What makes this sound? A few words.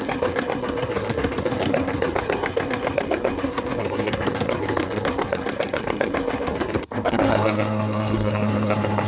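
machinery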